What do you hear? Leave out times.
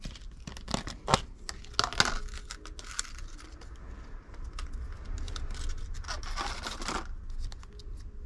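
Adhesive tape being peeled and crinkled by hand.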